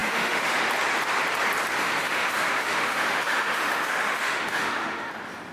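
Audience applauding in a dense, steady patter that dies away over the last second or so.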